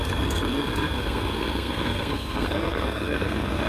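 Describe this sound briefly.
Steady background hiss with no clear single event.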